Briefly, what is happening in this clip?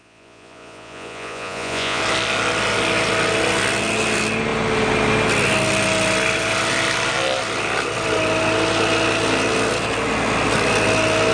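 Baumalight Stump Blaster 3P24, a tractor PTO-driven stump grinder, grinding a stump.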